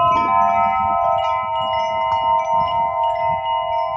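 Tubular metal wind chime ringing, its tubes struck again and again so that several clear notes overlap, each ringing on for a long time.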